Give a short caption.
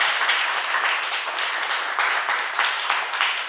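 Audience applauding.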